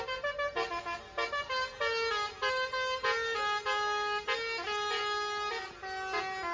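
A tour bus's multi-tone "telolet" horn playing a quick tune of short stepping notes, with a few notes held longer in the second half.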